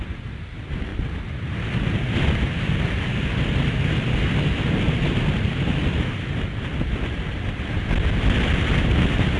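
Strong gusty wind buffeting the outdoor nest camera's microphone: a low rumble with a rushing hiss, growing stronger about one and a half seconds in and again near the end.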